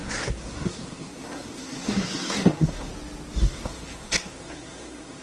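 Handling noises: rustling with a few light knocks and low thumps as items are moved about and a T-shirt is laid out on a table, over a faint steady hum.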